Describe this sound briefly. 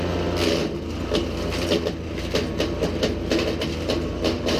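Nova GTS1500 wood chipper's engine running steadily.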